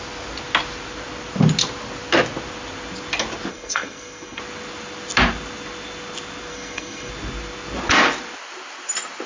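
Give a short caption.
Irregular knocks, clicks and rattles of a person at a front door, handling its latch and bolt.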